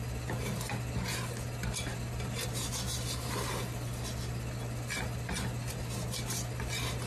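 Metal ice cream scoop scraping and rubbing against the inside of a stainless steel pot as thick no-bake cookie mixture is scooped out, with scattered light clicks, over a steady low hum.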